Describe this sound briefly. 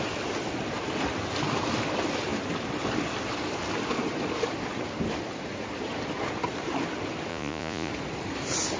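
Sea waves washing and foaming over a rocky shoreline, a steady rush of surf.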